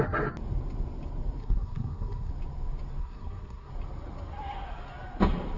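Steady low rumble of a car driving, picked up by a dashcam inside the cabin. A short sound cuts off abruptly about half a second in, and there is a single sharp knock near the end.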